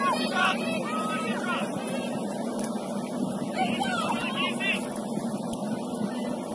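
Distant shouting voices of players and spectators calling out on a soccer field, over a steady low hum.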